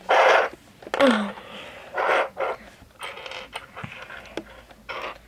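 Beyblade parts being handled and set down on a wooden table: light clicks and taps, among about five short hissing sounds.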